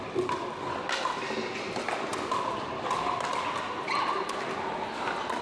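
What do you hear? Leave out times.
Pickleball paddles hitting the hollow plastic ball in a soft dinking rally: a string of sharp, irregularly spaced pops, echoing in a large hall over a faint murmur of voices.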